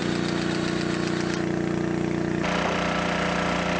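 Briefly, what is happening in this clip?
Excavator's diesel engine idling steadily.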